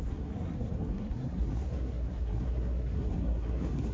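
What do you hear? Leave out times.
Airbus A321-200 landing roll heard from the cabin.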